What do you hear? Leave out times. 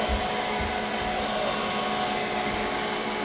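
Roborock robot vacuum running with a steady whir and several constant tones, with a few soft low thumps. It is working again after its laser distance sensor's rubber drive belt was put back on.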